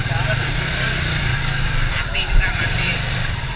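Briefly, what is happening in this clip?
An engine running steadily with a low rumble, with faint voices in the background.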